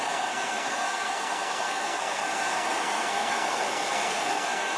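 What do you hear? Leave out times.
A 1970s–80s-era handheld blow dryer running steadily, blowing hot air at close range, with a thin, steady high whine over the rush of air.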